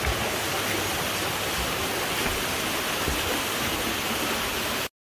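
Steady rushing of a waterfall, with a few soft thumps; it cuts off suddenly near the end.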